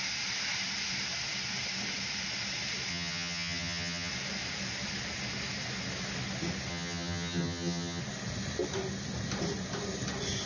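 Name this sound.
steam locomotive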